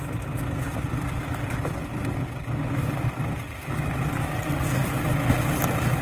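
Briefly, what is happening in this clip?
Four-wheel-drive vehicle driving slowly off-road.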